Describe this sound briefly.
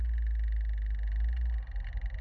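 Caterham 7 running on the move, heard from inside the open cockpit, with a heavy, steady rumble from wind buffeting the microphone.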